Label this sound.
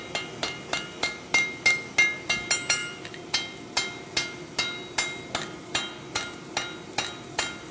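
hammer on anvil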